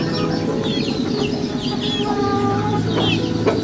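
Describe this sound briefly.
Chickens clucking and peeping: a steady chorus of many short, high chirps over lower clucks.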